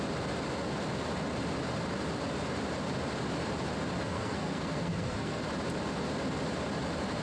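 Steady cockpit noise of a Boeing 767-300ER on its landing rollout: engine and airflow noise over a low rumble, unchanging in level.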